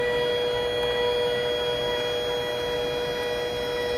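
Canon SELPHY CP1500 dye-sublimation photo printer whining steadily as it feeds the paper through to print one of its colour layers.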